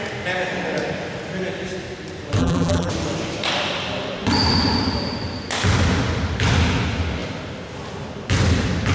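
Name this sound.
basketball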